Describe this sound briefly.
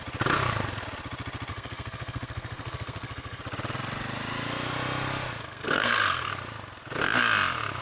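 Husqvarna 701 Enduro's single-cylinder four-stroke engine through its stock muffler, idling and blipped repeatedly: about eight quick throttle blips, each revving up and falling back to idle.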